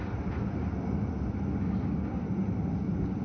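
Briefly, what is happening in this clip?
A 1976 Düwag GT8 tram running along the track, heard from inside the passenger cabin: a steady rumble of wheels on rails and running gear.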